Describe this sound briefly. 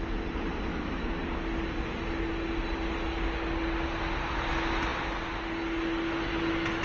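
Airbus A330-300 airliner's twin jet engines running steadily at low thrust as it rolls slowly along the runway: a continuous rush with one steady tone held throughout.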